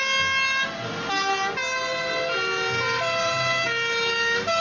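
Two-tone sirens of several fire engines in a convoy, sounding together out of step, so that their high and low notes overlap and alternate.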